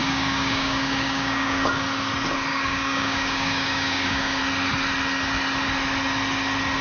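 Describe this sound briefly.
Handheld hair dryer running steadily: a constant motor hum under a rush of blown air, heating a freshly applied motorcycle decal to press out air bubbles.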